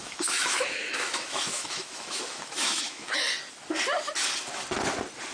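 A puppy sniffing and licking at a person's face on a bed. It comes as several short noisy bursts, the loudest about three and a half seconds in, with bedding rustling and a couple of brief vocal sounds.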